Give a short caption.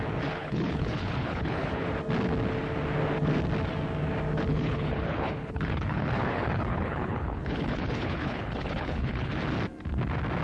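Artillery fire and shell explosions: a dense, continuous rumble broken by several sharp shots.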